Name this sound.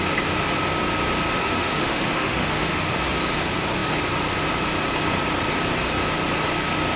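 fire engine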